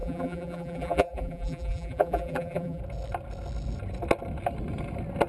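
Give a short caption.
Trail-a-bike rolling along, heard from a handlebar-mounted camera: the handlebar and frame rattle, giving irregular sharp clicks and knocks over a steady hum and low rumble of riding noise.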